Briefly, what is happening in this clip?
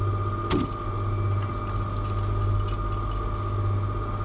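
Cement mixer running.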